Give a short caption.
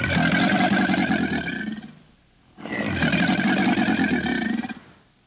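Crocodile bellowing.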